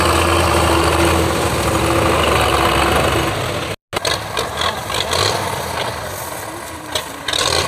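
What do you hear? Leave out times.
Belarus tractor diesel engines running.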